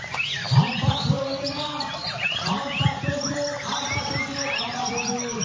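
Several Borneo white-rumped shamas singing at once in competition: a dense mix of overlapping whistles, chatters and trills, with a quick run of high repeated notes near the end. People's voices run underneath.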